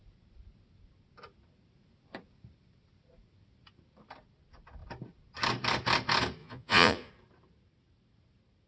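Scattered clicks and taps of hand tools and bolts as support hardware is fitted inside a tractor snow cab. About five and a half seconds in comes a quick run of five louder strokes, the last one longer.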